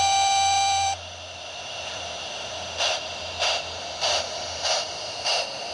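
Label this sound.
model locomotive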